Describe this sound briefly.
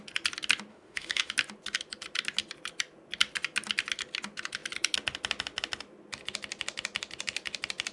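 Fast typing on compact mechanical gaming keyboards for a sound test.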